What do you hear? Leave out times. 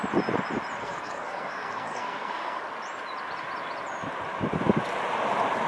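Diesel-hauled freight train of Tara Mines ore wagons running past.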